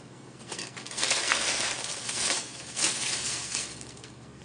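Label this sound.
card wrapper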